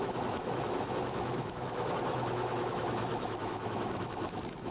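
Police car's engine and tyre noise heard inside the cabin while driving: a steady rumble with a constant low hum.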